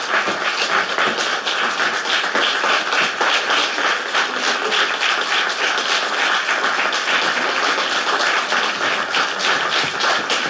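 Audience applauding: a steady, dense patter of many hands clapping in a small hall.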